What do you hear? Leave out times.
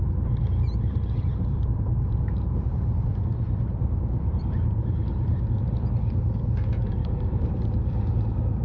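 Boat engine running steadily, a constant low hum with a few fixed tones above it.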